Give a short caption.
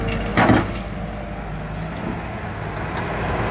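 Caterpillar hydraulic excavator's diesel engine running steadily as it digs and swings, with a higher tone that comes and goes as the arm works. Sharp clanks of the bucket on soil and stones sound several times.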